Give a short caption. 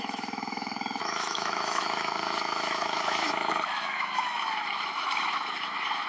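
Boat engine running steadily, a constant hum and wash that shifts abruptly in tone a few times.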